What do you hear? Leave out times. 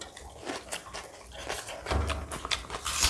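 Soft, close-up eating by hand: chewing and lip smacks, with small clicks and scrapes of fingers gathering rice on stainless steel plates.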